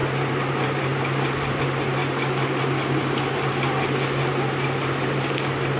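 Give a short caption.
Steady low mechanical hum with an even hiss.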